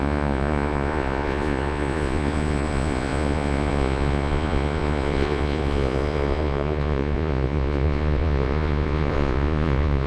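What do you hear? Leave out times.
Freight train wagons rolling past with a steady rumble.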